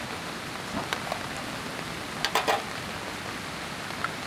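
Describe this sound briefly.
Rain falling on a fabric camping tarp overhead.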